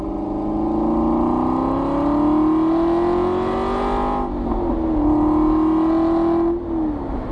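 Aston Martin V8 Vantage's V8 exhaust burbling, recorded from a microphone in the boot, with the car held a gear or two low so the revs stay up. The engine note fades in and climbs steadily under acceleration, dips briefly about four and a half seconds in, holds steady, then the revs fall away near the end.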